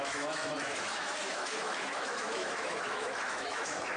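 Audience applauding steadily, with voices talking over the clapping.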